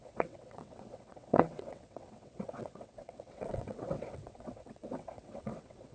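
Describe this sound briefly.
Mountain bike riding over rough dirt singletrack: irregular clattering and knocking from the bike and tyres on the uneven ground.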